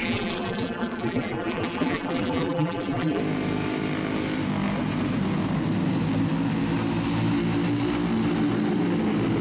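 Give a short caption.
Several clone-class racing karts' small single-cylinder four-stroke engines running together in a race, their pitch rising and falling over and over as they lap.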